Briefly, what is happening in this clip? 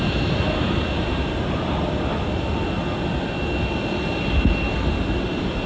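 Jet airliner departing.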